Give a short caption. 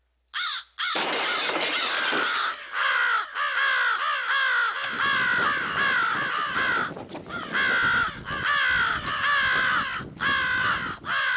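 A flock of birds cawing, many calls overlapping without a break.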